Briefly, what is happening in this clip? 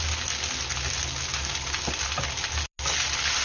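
Fried rice sizzling in a nonstick pan while it is stirred and turned with a wooden spatula, with light scrapes and taps of the utensils on the pan.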